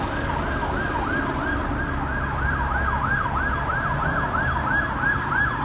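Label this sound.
siren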